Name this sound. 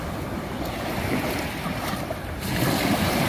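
waves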